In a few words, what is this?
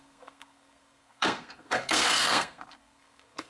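power tool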